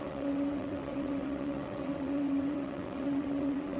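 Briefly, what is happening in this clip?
Tram in motion, heard from aboard.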